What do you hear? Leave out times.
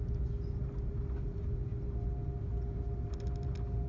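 Cabin noise of an Airbus A330-200 taxiing after landing: a steady low rumble of engines and rolling wheels with a constant hum, and a few brief soft thumps.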